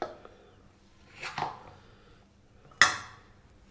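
Steel spoon scraping and clinking against a stainless steel bowl while scooping out soft cutlet mixture. A small click comes near the start and a scrape about one and a half seconds in. About three seconds in there is a sharp metallic clink, the loudest sound.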